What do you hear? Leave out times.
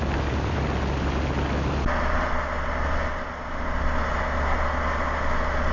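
Light aircraft's engine and cabin noise in cruise flight, a steady drone with a low hum.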